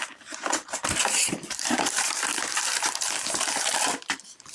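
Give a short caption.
Cardboard trading-card hobby box being opened and its wrapped card packs crinkling and rustling as they are handled and lifted out, in irregular bursts with short pauses.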